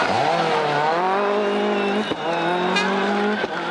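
Seat Cordoba WRC's 2-litre turbocharged rally engine revving hard out of a corner. Its note drops sharply, then climbs and holds high, cut twice by quick gear changes.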